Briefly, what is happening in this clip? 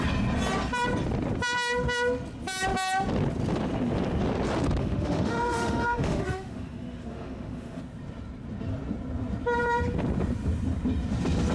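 Diesel-hauled heritage train running, heard from inside a carriage: a steady rumble with the wheels clicking over the rail joints.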